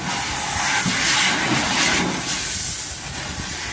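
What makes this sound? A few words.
water spray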